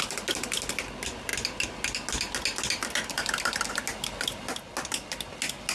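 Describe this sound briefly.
Potato masher knocking against a stainless steel pot while mashing potatoes with butter and milk.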